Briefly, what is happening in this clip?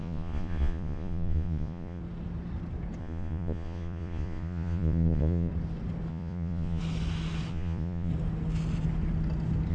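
Wind rumbling on a helmet- or bike-mounted action camera's microphone during a bicycle ride, over a steady low motor hum from traffic.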